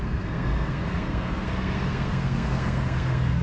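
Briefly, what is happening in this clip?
Steady low motor rumble and hum, with a few faint clicks.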